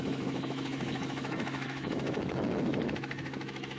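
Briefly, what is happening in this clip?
Robinson R44 helicopter hovering low and moving off, its piston engine and rotors making a steady drone.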